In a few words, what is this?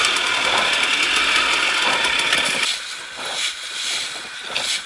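motorcycle engine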